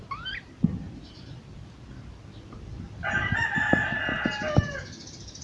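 A rooster crows once, a held call about a second and a half long starting past the middle, with its pitch dropping at the end. Earlier a budgerigar gives one short rising chirp, followed by a sharp click.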